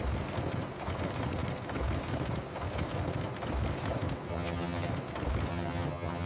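Label printing press running: a steady mechanical clatter of many quick low knocks and clicks as the paper web feeds through the rollers.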